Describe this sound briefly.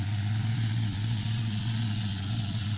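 Forage harvesting machinery running steadily while chopping corn silage, a tractor engine and chopper with a strong low hum.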